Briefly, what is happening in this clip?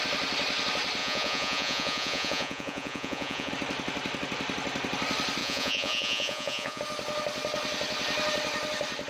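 Engine of an assembled circular saw rig running steadily, with a few short knocks now and then.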